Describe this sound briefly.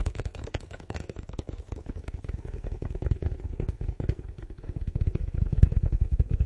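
Very fast, continuous tapping by hand on a dark, rounded hand-held object held right over the microphone, a dull, thudding roll of taps.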